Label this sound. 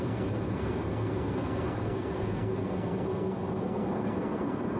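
vacuum toilet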